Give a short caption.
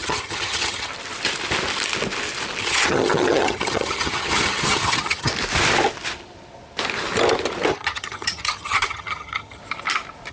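Crumpled newspaper packing rustling and crackling as hands dig through a cardboard box.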